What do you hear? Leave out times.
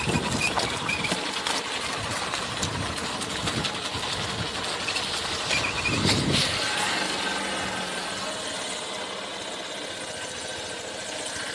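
A motor vehicle's engine running as it drives slowly over a sandy, stony dry riverbed, with wind rumbling on the microphone.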